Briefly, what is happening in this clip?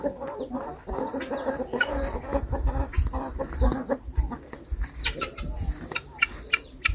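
Farmyard chickens clucking and calling.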